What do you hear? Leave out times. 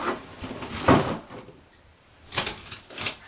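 An interior door swung open.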